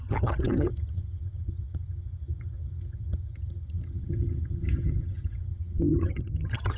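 Water gurgling and sloshing right at the microphone, with a steady low rumble and scattered small clicks, as heard from a camera under water.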